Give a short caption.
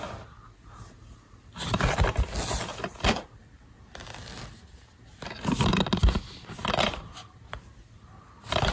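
Hands handling a plastic DVD case and disc: scattered rustles, scrapes and several sharp plastic clicks.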